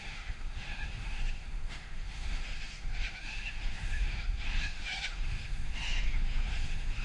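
Wind buffeting the microphone in a steady low rumble, with short wavering bird calls recurring in the background every second or so.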